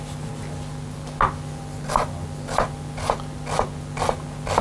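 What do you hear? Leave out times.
Kitchen knife chopping an onion on a wooden cutting board, dicing it into brunoise.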